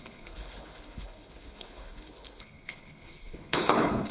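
Small clicks and light metallic rattling of a brass-and-plastic shower mixing valve being handled and turned over, with a louder rattling clatter near the end.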